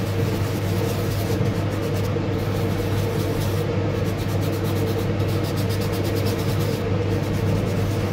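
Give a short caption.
Fingertips rubbing soft pastel powder into paper over a plastic stencil: a faint, steady scratchy rustle of many quick small strokes, over a low steady hum.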